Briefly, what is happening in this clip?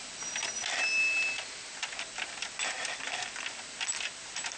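Irregular clicks, knocks and rattles as a cash drawer and its plastic till insert are handled, with keys jangling at the drawer's lock.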